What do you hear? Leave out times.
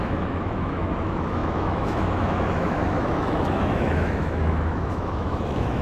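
Road traffic: cars passing close by one after another, each swelling and fading, over a steady low rumble of engines.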